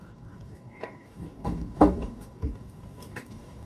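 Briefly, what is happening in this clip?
Liquid seasonings, mirin and sake, being poured into a pot of meat sauce, with several sharp knocks in between.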